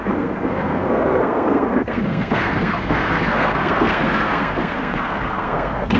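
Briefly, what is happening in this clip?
Battle sound of an artillery barrage: a continuous loud rumble of artillery fire and explosions, broken by many irregular sharp shots and blasts.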